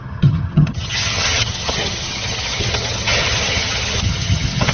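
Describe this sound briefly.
Pieces of meat going into hot oil in a frying pan.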